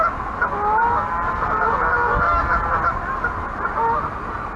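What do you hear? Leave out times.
Geese honking repeatedly, many short overlapping calls, over a low rumble.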